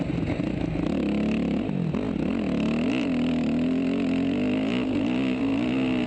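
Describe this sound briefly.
Motocross bike engine, loud and close from the rider's own helmet camera, revving hard and dropping again and again as the rider works the throttle and gears. The pitch keeps rising and falling, with short drops off the throttle a couple of times.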